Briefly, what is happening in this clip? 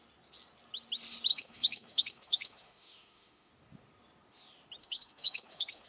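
European goldfinch singing.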